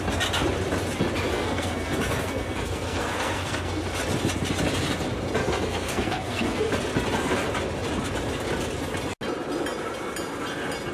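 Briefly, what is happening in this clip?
A string of freight tank cars rolling slowly past, wheels clicking over the rail joints over a steady low rumble.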